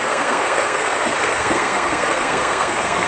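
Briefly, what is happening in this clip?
Shallow river flowing over rocks: a steady rush of running water.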